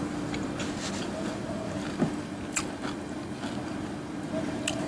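A person chewing food, with three short sharp mouth clicks about two, three and five seconds in, over a faint steady hum.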